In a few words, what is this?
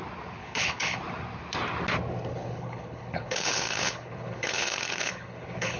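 welder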